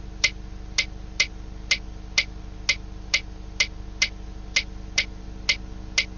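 Pyramid metronome ticking steadily, about two faint ticks a second.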